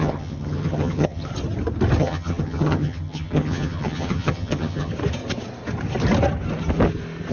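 An open safari vehicle being rammed and tipped over by a bull elephant. Many irregular knocks and bangs over a constant low rumble, mixed with close knocking from the tumbling camera.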